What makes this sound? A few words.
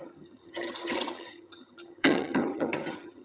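stirring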